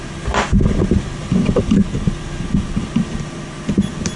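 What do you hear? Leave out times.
A steady low room hum with a few faint clicks.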